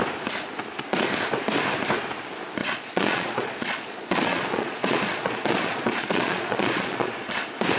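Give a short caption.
Vulcan 'Poisonous Spider' multi-shot firework going off.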